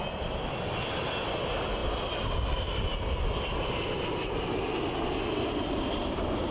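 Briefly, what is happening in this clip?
Airbus A380-861 on final approach, its four Engine Alliance GP7200 turbofans growing steadily louder as it comes in low overhead.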